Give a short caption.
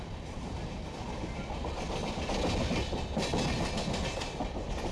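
Deccan Express coach wheels running on the track, heard at an open coach door: a steady rumble with the clack of wheels over rail joints.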